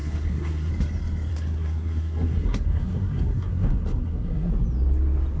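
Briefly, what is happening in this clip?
Boat engine running at low speed.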